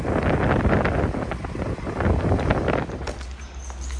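Wind buffeting the microphone over a low rumble, easing off about three seconds in to a steadier low hum.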